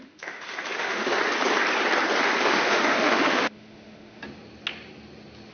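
Snooker arena audience applauding, swelling over about a second and then cut off suddenly partway through.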